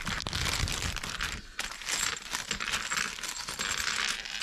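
Small Clue game weapon pieces clinking and rattling together as they are handled and shaken in a plastic bag, with the bag rustling.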